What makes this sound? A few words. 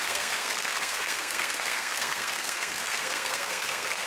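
audience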